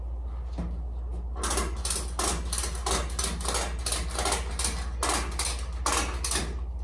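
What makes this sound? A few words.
cargo handling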